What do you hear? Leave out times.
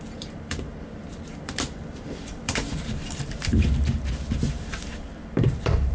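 Trading cards in rigid plastic top loaders clicking and tapping against each other as they are handled with nitrile-gloved hands.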